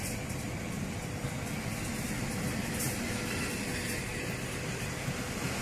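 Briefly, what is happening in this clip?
Passenger coaches of a locomotive-hauled train rolling past along a platform: a steady rumble of steel wheels on rail.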